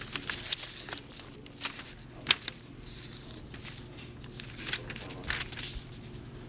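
Scattered rustling and handling noises with short clicks, the sharpest about two seconds in, over a steady low hum.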